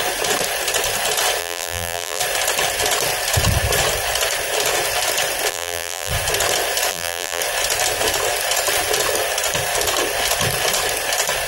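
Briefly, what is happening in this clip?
Sewing machine running steadily in free-motion embroidery, its needle stitching in rapid, even strokes as the hoop is moved by hand.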